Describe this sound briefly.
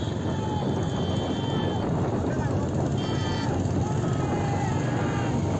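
Motorcycle engines running as the bikes ride alongside a buffalo cart, under a steady rushing noise, with men shouting.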